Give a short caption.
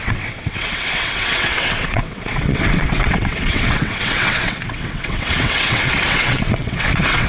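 Skis carving and scraping over packed snow in a fast downhill run, with wind rushing over the camera microphone.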